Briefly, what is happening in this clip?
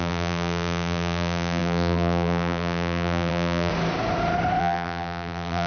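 Onboard sound of an indoor electric racing kart at speed. The motor's whine rises and falls in pitch as the kart accelerates out of corners and slows into them, over a steady low rumble from the tyres and chassis.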